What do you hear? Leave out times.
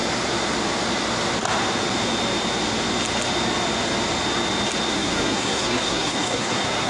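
Steady machinery noise: an even hiss with a constant thin high-pitched whine.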